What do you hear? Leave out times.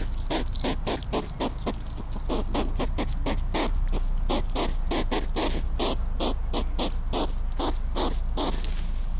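Pet African pygmy hedgehog huffing.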